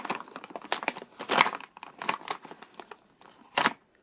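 A hand rummaging through makeup compacts and cases in a plastic storage bin: irregular clicks, knocks and rustling of plastic against plastic, with a sharper knock just before it stops.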